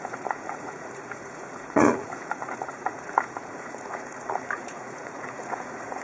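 Pot of kombu dashi and sake with yellowtail and daikon bubbling at a medium boil: a steady run of small pops and crackles. One louder knock about one and a half seconds in.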